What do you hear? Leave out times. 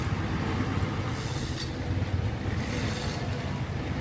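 Komatsu PC120 hydraulic excavator's diesel engine running steadily.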